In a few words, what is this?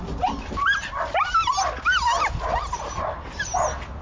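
dog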